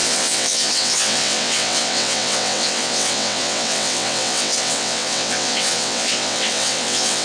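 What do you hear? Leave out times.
Breaded stuffed chicken breast searing in hot oil in a skillet.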